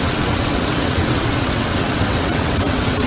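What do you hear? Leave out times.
Steady radio static: the hiss of a software-defined receiver tuned to the Soyuz spacecraft's voice downlink near 121.75 MHz while nobody is transmitting speech, with faint steady low tones under the hiss and a couple of tiny clicks.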